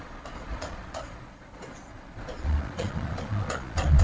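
Chalk on a blackboard: light, irregular ticks and taps as strokes and dashes are written, with a few soft low thumps in the last second and a half.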